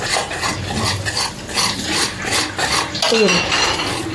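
Hand mixing a thick gram-flour and flour batter in a steel pot: wet squelching strokes about three a second, with scrapes against the metal. A brief falling voice-like sound comes about three seconds in.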